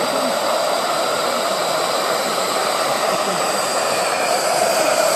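A Gauge 1 live-steam model locomotive running, heard as a steady hiss with no distinct exhaust beats.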